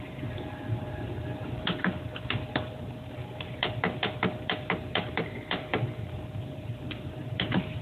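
Sharp little clicks from an HO scale model turntable set-up over a faint steady hum. There are two pairs, then a run of about ten at roughly four a second, then a last pair near the end.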